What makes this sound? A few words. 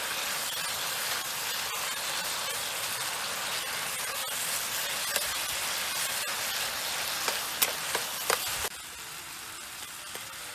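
frying pan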